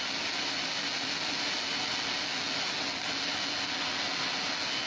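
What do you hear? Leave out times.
Two welding torches on an automatic circumferential seam welder arc-welding the two girth seams of a rotating steel tank at once: a steady hiss and crackle of the arcs.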